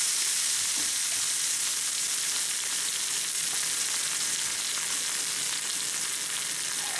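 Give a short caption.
Juices and fat sizzling in a cast iron skillet holding a turkey fresh out of a 500 °F oven: a steady sizzle that slowly fades as the pan begins to cool.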